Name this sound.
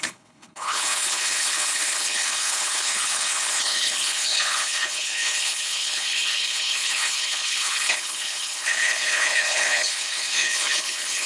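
power tool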